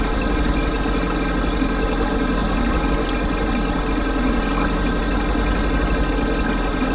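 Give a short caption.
Small aluminium boat under way: water rushing along the hull over the steady hum of its motor running at constant speed.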